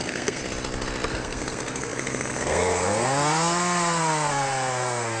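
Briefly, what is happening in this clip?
Top-handle chainsaw running and cutting into an ash trunk.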